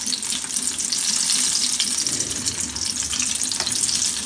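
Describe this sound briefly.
Breaded chicken bread rolls deep-frying in hot oil, a steady sizzle with fine crackle as the oil bubbles around the browned rolls.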